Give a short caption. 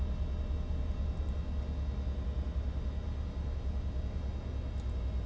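Steady low machinery drone with a constant hiss and faint humming tones, and a few faint clicks of a computer mouse.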